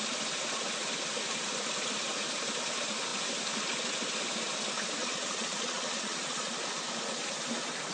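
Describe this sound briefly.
Steady rushing of water pouring through canal lock gates.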